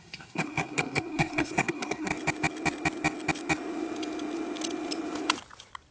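A small electric motor hums steadily for about five seconds, starting and stopping abruptly, over a run of quick clicks and taps.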